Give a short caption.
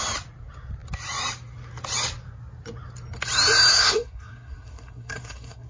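Cordless drill run in three short bursts into a wooden beam.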